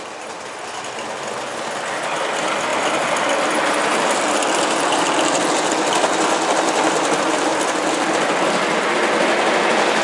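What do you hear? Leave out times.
Bassett-Lowke O gauge live-steam Enterprise locomotive pulling tinplate coaches round tinplate track: a fast, dense clatter of wheels and running gear. It grows louder, eases off.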